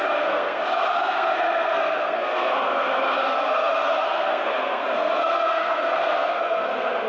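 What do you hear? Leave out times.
A large stadium crowd of football supporters chanting in unison.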